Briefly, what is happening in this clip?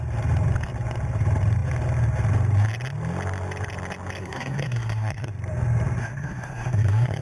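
Engine of a Kymco 250 sport quad riding a dirt forest track, its revs rising and falling again and again as the throttle is worked, over a steady rushing noise of wind and rough ground.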